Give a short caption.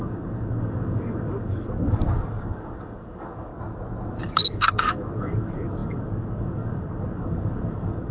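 Road noise inside a moving car, heard through a dashcam microphone.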